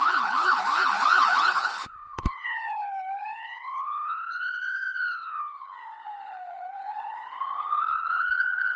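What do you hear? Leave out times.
Ambulance sirens.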